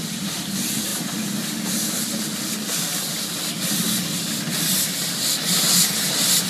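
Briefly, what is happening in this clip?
Miniature 7¼-inch gauge 0-4-2 side-tank steam locomotive chuffing past with a hiss of escaping steam.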